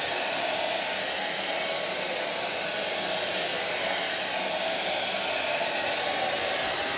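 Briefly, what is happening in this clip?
Vintage hair dryer running steadily, an even, continuous rush of fan and airflow whose tone wavers slowly.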